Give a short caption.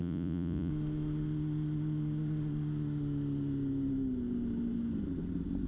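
Honda CBR600RR inline-four engine running at high, steady revs on the move.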